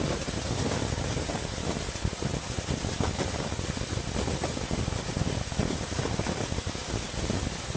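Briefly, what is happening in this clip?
Steady hiss of a bean color sorter running.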